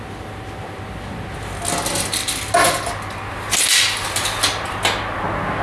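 Rough-sawn wooden boards being handled by gloved hands on sawhorses: a run of light knocks and clicks, then a short scraping rub about three and a half seconds in, over a low workshop hum.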